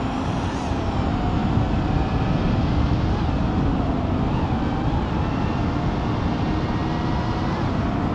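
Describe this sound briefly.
Brushless motors and propellers of a 5-inch FPV freestyle quadcopter whining in flight, the pitch wandering and swooping up and down with the throttle, with sharp rises a few times, over a steady rushing noise.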